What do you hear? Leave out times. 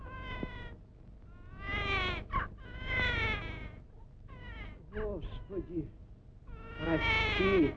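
A series of drawn-out wailing cries, each one a pitched call that rises and falls, about eight in all.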